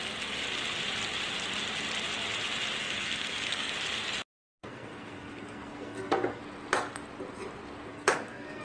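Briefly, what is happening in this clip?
Spiced oil sizzling in a metal kadhai while a steel spatula stirs and scrapes the pan, giving irregular scrapes and clinks over a steady frying hiss.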